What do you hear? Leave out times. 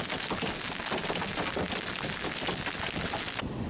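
Rain and hail pelting pavement and grass: a dense patter of sharp ticks over a steady hiss.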